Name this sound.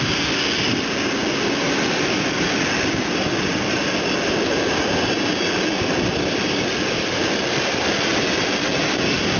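passenger train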